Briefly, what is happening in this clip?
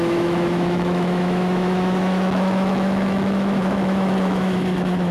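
Toyota Corolla GT-S AE86 engine pulling away hard after a few knocks, revving up through the gears, its pitch climbing and dropping back at each shift.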